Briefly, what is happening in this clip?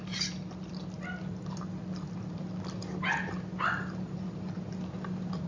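Forks clicking and scraping on dinner plates, with wet chewing and mouth sounds from two people eating, over a steady low hum.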